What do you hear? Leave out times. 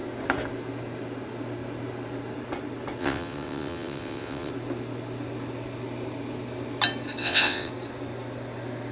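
Kitchen clatter.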